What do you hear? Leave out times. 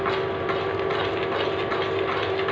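A spoon stirring powdered sugar into cooked mango pulp in a metal pan.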